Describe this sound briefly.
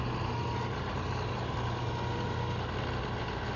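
Diesel engine of a John Deere utility tractor running steadily while its front loader lifts a log.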